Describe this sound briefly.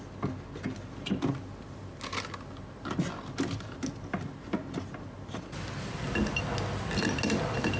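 Plastic storage containers being handled: scattered clicks, knocks and clinks as drawers and lids are moved.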